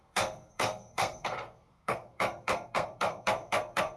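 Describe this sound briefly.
Hand hammer striking a red-hot steel bar on an anvil, forging it to an even thickness.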